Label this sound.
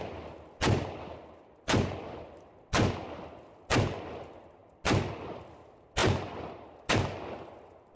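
pistol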